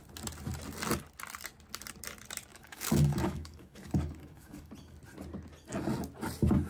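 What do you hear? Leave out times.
Steel F-clamps being fitted and screwed down onto a stack of wooden boards, with metal clanks, knocks on the wood and paper crinkling. The sounds come in irregular bursts separated by quieter handling.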